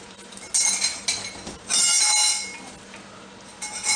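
Flaps of a large cardboard shipping box being pulled open. There is a short sharp scrape about three-quarters of a second in, then a louder scrape of cardboard rubbing on cardboard with a squeaky ring at about two seconds.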